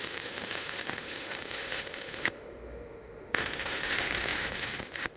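Stick-welding arc crackling as a 2 mm electrode at about 46 amps welds thin-walled structural steel tube. The arc breaks off about two and a half seconds in, strikes again a second later and stops shortly before the end.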